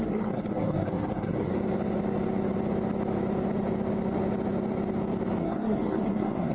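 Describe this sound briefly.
De Havilland Beaver's radial engine and propeller running at steady power in flight, heard inside the cabin as a constant, even drone.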